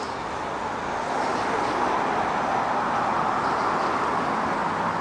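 Steady vehicle running noise that swells about a second in and holds, with a few faint high squeaks.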